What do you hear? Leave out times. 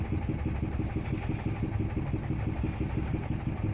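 Manual wood lathe turning a wooden vase blank.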